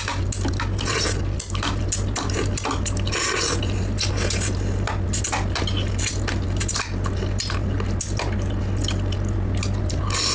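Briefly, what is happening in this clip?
Close-miked eating: chopsticks clicking and scraping against a plate while braised crucian carp is picked apart, with mouth sounds of eating and spitting out fish bones. A steady low hum runs underneath.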